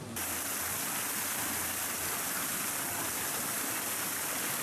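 Fountain jets splashing into a stone basin: a steady, loud rush of falling water that starts suddenly just after the beginning.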